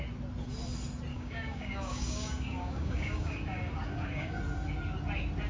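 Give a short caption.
Isumi Railway diesel railcar under way, heard from inside the passenger cabin: a steady low engine drone and running rumble.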